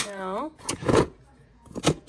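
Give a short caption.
Metal hand tools clicking and clattering against each other and the plastic tray as a hand rummages through a toolbox, in a series of short, irregular knocks.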